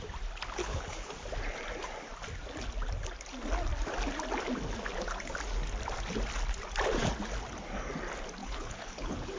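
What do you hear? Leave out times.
River water splashing and sloshing, with a steady low wind rumble on the microphone.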